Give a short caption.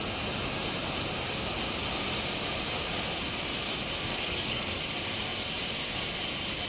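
E7 series Shinkansen train slowing into the platform: a rushing rolling sound with a steady high squeal. Both grow louder.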